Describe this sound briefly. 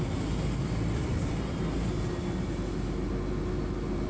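DAF DB250 East Lancs Myllennium double-decker bus heard from inside the saloon while under way.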